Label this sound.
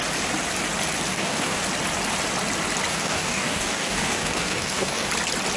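waterfall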